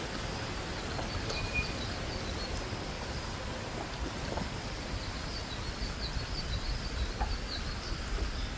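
Low, steady wind rumble on the microphone, with small birds chirping in the trees: short high chirps repeating every second or so.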